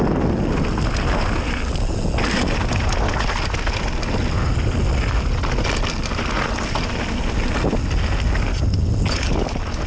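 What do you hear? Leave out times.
Wind buffeting the microphone of a handlebar-mounted GoPro as a Scott mountain bike rides fast down a dirt singletrack, with tyre rumble and short rattles and knocks from the bike over bumps in the trail.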